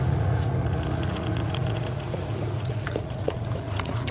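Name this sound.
engine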